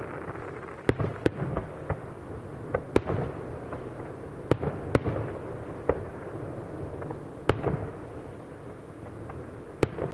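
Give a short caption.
Aerial fireworks display: shells bursting with sharp bangs and crackle.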